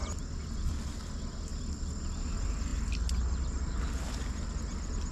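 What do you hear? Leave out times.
Steady outdoor ambience.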